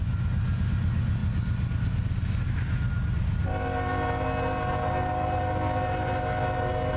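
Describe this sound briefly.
Diesel locomotive air horn on Norfolk Southern GE ES44AC 8064 sounding the grade-crossing signal as it approaches the crossing: long, long, short, long.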